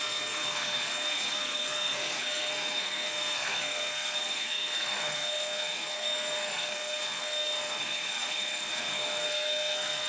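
Corded Bissell stick vacuum running steadily over carpet: an even rush of air with a constant high motor whine.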